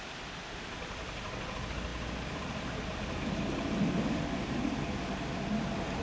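Narrowboat engine running and growing louder as the boat approaches, its low rumble strongest from about three seconds in, over a steady rushing noise.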